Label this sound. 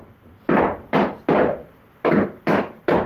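tap shoes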